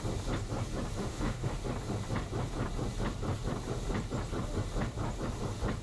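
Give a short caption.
Denver & Rio Grande Western K-36 No. 484, a narrow-gauge 2-8-2 steam locomotive, under way and heard close up from its running gear: steady steam hiss with a fast, even rhythm of beats.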